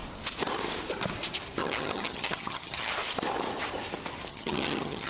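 Tennis rally on a clay court: a serve and the following exchange, heard as a string of sharp racket-on-ball hits.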